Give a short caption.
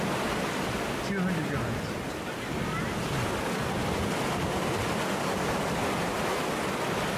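Ocean surf washing up a shallow sandy beach: a steady wash of small breaking waves, swelling a little as waves run in.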